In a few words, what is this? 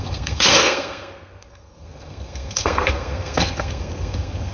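shotgun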